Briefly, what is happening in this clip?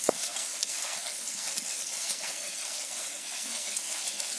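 Hand-turned stone grinder (aattukal) grinding soaked chana dal without water: the stone roller turns in the stone mortar with a steady rough, gritty noise and scattered small ticks.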